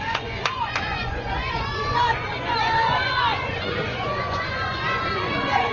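Many voices of players and fans shouting and cheering over one another, high-pitched and continuous, over a steady low hum.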